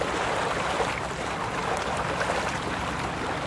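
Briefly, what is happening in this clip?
Water rushing and splashing without a break, the bow wave of a passing cargo ship breaking along its hull, over a faint steady low hum.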